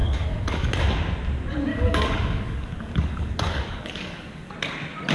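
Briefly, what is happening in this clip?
Badminton play in a large gymnasium: sharp, irregular racket strikes on shuttlecocks from this and neighbouring courts, with footfalls thudding on the wooden floor and indistinct players' voices in the hall.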